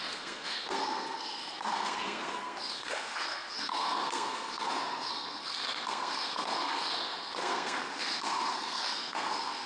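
Tennis balls struck by a racquet and bouncing on a clay court, a sharp pock about once a second at an uneven rhythm.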